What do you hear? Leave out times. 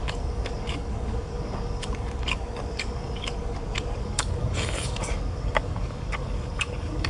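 A person eating by hand close to the microphone, chewing and biting into raw shallots, rice and roasted fish, with many small mouth clicks and a few louder crunches.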